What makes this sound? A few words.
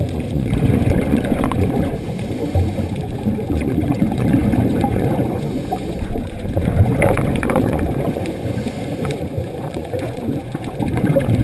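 scuba regulator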